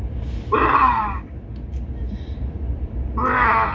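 Two short wordless vocal sounds from a person, about a second in and again near the end, the first sliding down in pitch, over a steady low hum.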